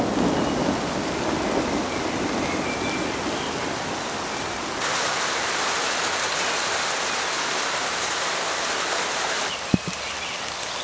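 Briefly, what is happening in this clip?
Heavy rain pouring steadily.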